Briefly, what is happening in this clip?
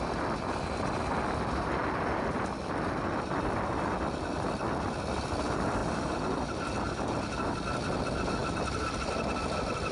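Small 80cc motorized-bicycle engine running while riding, with wind rushing over the microphone.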